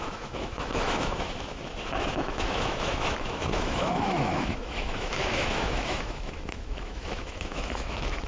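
Hand-sewing through a kayak's fabric skin: the fabric rustles and crinkles as a needle is pushed through, with a few sharp ticks. About three and a half seconds in, the thread is drawn out through the cloth with a zipping rasp.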